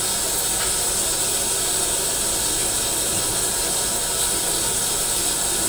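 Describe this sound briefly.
Bathroom sink tap running steadily, water splashing into the basin over a cat being washed.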